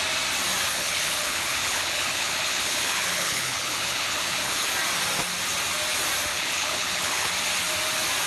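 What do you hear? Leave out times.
A handheld rotary grinding tool working an aluminium sheet: a steady hiss of grinding with a thin whine that wavers up and down as the tool is pressed and moved.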